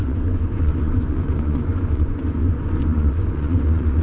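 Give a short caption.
Steady low rumble of a bicycle rolling over brick paving, picked up through a bike-mounted camera.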